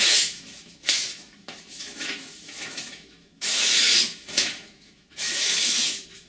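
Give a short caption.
Knife blade slicing through a hand-held sheet of paper in several separate strokes, each a short papery hiss.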